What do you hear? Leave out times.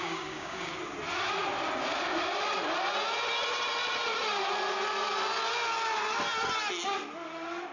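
Race car engine driven hard up a hillclimb course, its revs climbing and dropping again and again through gear changes and corners.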